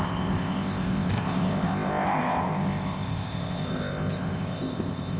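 Dassault Falcon 2000 business jet's twin turbofan engines climbing out just after takeoff: a steady, low jet rumble as the aircraft pulls away.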